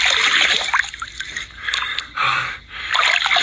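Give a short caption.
A hand scooping water from a shallow, muddy stream, in repeated bouts of splashing with water trickling and dripping back from the cupped hand.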